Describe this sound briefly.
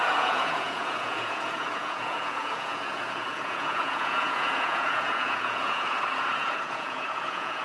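Märklin HO model trains running on the layout's track: a steady rolling rumble of wheels and small electric motors that swells and fades slowly as trains pass.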